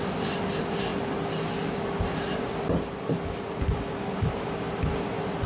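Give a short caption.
Wooden rolling pin rolling out pie crust dough on a floured countertop: repeated scraping, rubbing strokes.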